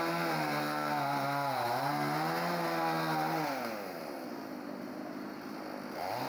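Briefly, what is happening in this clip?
Two-stroke chainsaw cutting through fallen tree limbs: the engine idles, revs up and runs under load with its pitch wavering as the chain bites into the wood.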